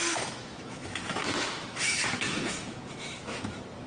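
Cordless drill turning the oil injection pump of a Rotax two-stroke snowmobile engine to prime it, running at a steady speed and stopping about half a second in. After that, a few short clicks and knocks.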